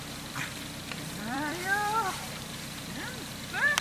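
Dog whining as it heels at the handler's side: a long whine that rises and then falls about one and a half seconds in, with a shorter rising whine near the end. This is the unwanted vocalising the handler is trying to train out of the dog.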